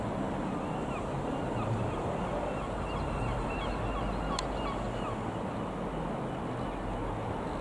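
AgustaWestland AW169 helicopter flying past overhead: a steady rumble of its rotor and twin turboshaft engines. Faint chirping bird calls come and go around the middle, and there is a single sharp click about four and a half seconds in.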